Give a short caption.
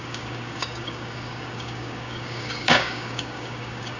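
Flat metal scraper blade chipping hardened crust and rust off an antique cap gun: a series of short, sharp scrapes and cracks.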